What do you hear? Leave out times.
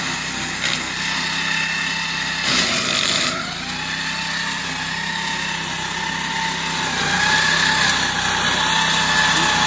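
Small engine of a walk-behind meadow mower with a chain shredding system, running steadily as it cuts through grass and brambles, with a few brief knocks.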